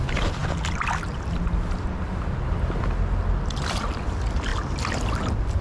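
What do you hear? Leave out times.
Fast, high river water rushing steadily.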